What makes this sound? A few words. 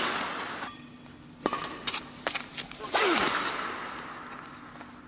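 badminton smash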